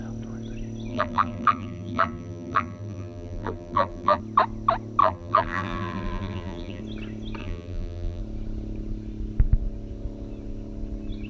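Turkey yelps in two runs of short, sharp notes, five and then seven, followed by a brief rattle. A single sharp thump comes near the end.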